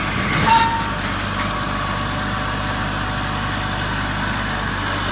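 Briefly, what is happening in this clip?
Heavy crane's diesel engine running steadily with a low drone. Three short, sharp sounds cut through it, each with a brief tone.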